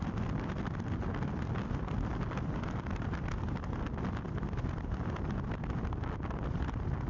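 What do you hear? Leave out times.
Very strong wind buffeting the microphone: loud, steady wind noise, heaviest in the low rumble.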